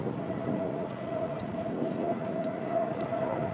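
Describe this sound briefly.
Single RD-93 turbofan of a JF-17 Thunder jet fighter running through a slow, gear-down fly-by, a steady rush of jet noise growing louder.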